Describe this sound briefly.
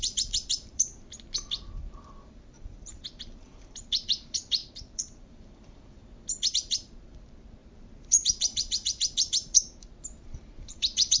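Fledgling European goldfinch begging while being hand-fed from a stick.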